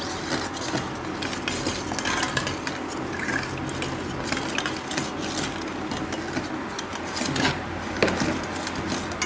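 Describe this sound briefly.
A metal spoon stirring sugar, sweetened condensed milk and water in a stainless steel pot, with irregular clinks and scrapes against the pot's sides and liquid swishing.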